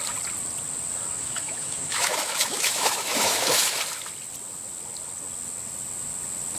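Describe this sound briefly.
Pool water splashing as a swimmer beats the surface with his arms.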